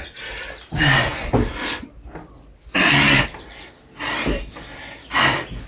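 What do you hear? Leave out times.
A man breathing hard from exertion during Navy Seal burpees.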